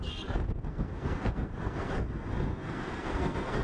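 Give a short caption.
A motorcycle ridden steadily along a paved road at about 40 to 50 km/h: continuous engine, tyre and wind noise on the bike-mounted microphone, loud and fluttering.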